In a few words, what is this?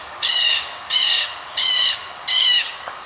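lapwing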